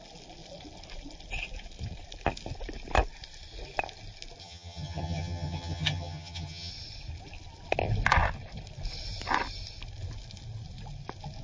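Underwater sound picked up by a diver's camera: a steady muffled rumble of water with scattered sharp clicks, and two louder gurgling gushes about three-quarters of the way through.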